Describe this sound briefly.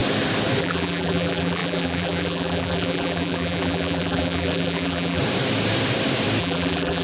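Gravel pouring steadily through a barge's unloading chute, a continuous rushing hiss, over a steady hum of machinery.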